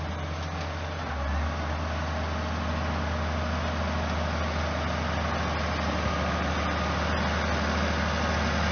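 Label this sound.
bulldozer engine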